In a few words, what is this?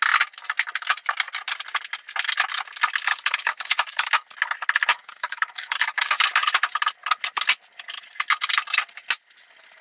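wooden crate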